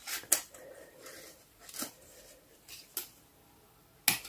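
Small craft scissors snipping paper: a few quiet, separate snips, the loudest near the end.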